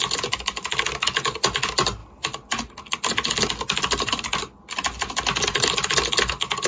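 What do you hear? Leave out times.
Fast, continuous typing on a computer keyboard, broken by a few brief pauses.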